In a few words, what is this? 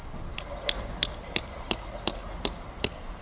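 taps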